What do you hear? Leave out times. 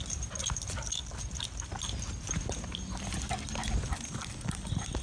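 Irregular footsteps, scuffs and small snapping clicks on a dry earth path scattered with twigs and leaves, as a walker and small dogs move along it.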